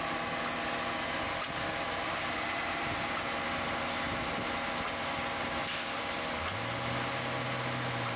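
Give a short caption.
Flash-butt rail welding truck's engine and machinery running steadily.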